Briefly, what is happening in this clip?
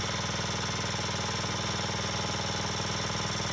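Kohler Command riding-mower engine running steadily at one speed, a loud, even, rapid mechanical pulse, after being newly swapped into the mower.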